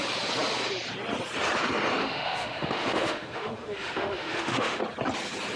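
A person walking with a handheld camera: soft, irregular footsteps and clothing rustle over quiet office room noise.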